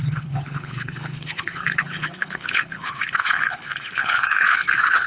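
Plastic wheels of a push-along toy tricycle rolling and grinding over gritty concrete: a crunchy scraping full of small clicks, loudest near the end.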